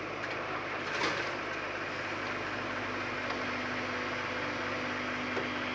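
Tata Hitachi excavator's diesel engine running steadily, with one short knock about a second in and a steady low hum that joins about three seconds in.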